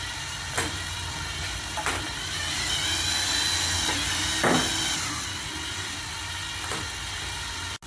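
LEGO Mindstorms EV3 motors whirring steadily as they spin the launcher wheels of a table tennis practice robot. Four sharp pops come as ping pong balls are fired, the loudest just past the middle. The sound drops off abruptly near the end.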